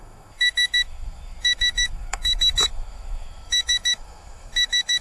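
RC transmitter's low-battery alarm: groups of three quick high beeps repeating about once a second, the warning that the plane's battery is going flat. Two sharp clicks about two seconds in, over a low wind rumble.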